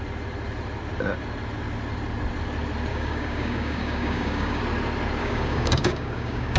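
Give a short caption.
Truck engine idling steadily, with a handful of sharp metallic knocks and clanks from tow chains and gear being handled and stowed.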